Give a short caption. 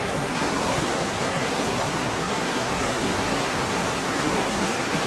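Loud, steady rush of white water pouring over rock in the Katashina River gorge at Fukiware Falls.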